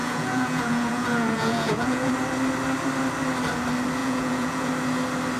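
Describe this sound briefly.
Cleanblend 1800-watt commercial blender motor switched on and blending whole vegetables into soup.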